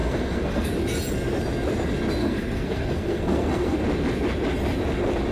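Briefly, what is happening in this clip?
Freight cars of a long CN mixed freight train rolling past close by: a steady loud rumble of steel wheels on the rails, with clacks as the wheels cross the rail joints.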